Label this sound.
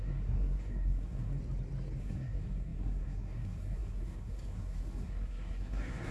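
vehicle engine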